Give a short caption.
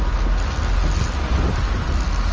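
Boat engine running steadily with wind buffeting the microphone and the rush of the wake behind the stern, with a faint steady high whine over it.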